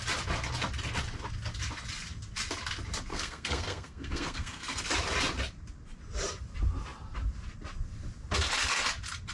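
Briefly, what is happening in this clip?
Rummaging through cardboard boxes and bags: irregular rustling, crinkling and shuffling of packed items being handled.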